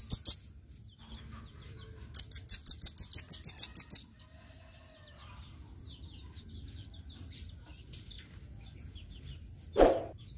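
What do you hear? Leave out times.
Caged velvet-fronted nuthatch singing.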